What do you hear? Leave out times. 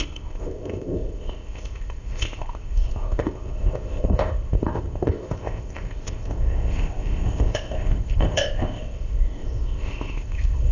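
Close-miked chewing with wet mouth and lip-smacking sounds and some crunchy bites, as a person eats rice, curry and fried food by hand. Between mouthfuls come the soft squelch and clicks of fingers mixing rice and curry on a steel plate.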